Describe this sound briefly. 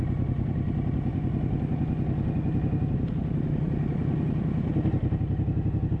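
Suzuki M109R's 1800 cc V-twin engine running while riding at low speed.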